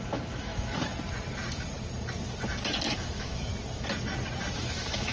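Metal grill tongs clicking and scraping on a charcoal grill's grate as racks of ribs are turned, with the sharpest clacks about three seconds in and again near the end, over steady low background noise.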